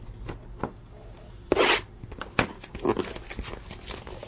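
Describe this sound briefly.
Trading cards being flipped through and handled: soft rustles and taps.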